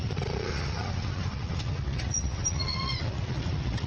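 Street traffic: vehicle engines running with a steady low rumble and faint voices. It cuts off suddenly near the end.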